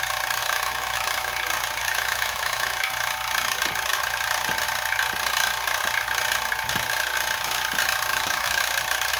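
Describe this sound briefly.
Electric rotary vane vacuum pump running steadily, pulling a vacuum on a glass bottle, with a steady whining tone over its hum.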